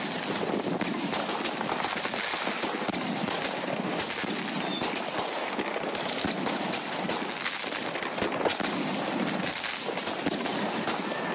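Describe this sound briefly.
A 70-shot salute firework cake in a wooden box firing.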